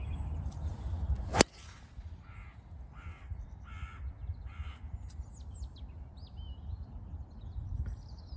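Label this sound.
golf club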